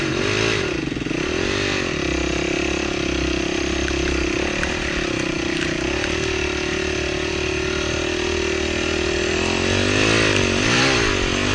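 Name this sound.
dirt bike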